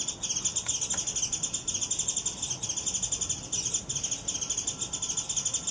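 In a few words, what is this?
white-eye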